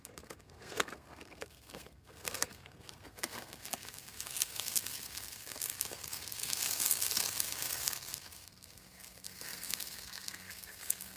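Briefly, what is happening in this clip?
Plastic toy car pushed by hand over birch bark and through dry leaves, pine needles and moss: a faint, uneven crackling and crunching of dry forest litter under its wheels, swelling and fading as it moves.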